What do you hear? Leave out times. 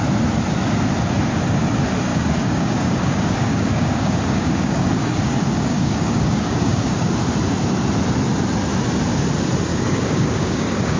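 Canal water pouring over a concrete weir and churning white in the basin below: a loud, steady rush.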